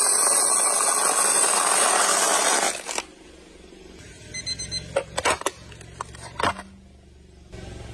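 Brittle coloured strips crunching and crackling under a car tyre for about three seconds, then a few sharp snaps as loose pieces crack.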